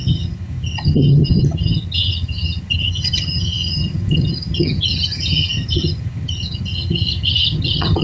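Continuous high-pitched wildlife chirping, many short repeated calls overlapping, over a low rumble, with a louder burst of low rumbling about half a second in.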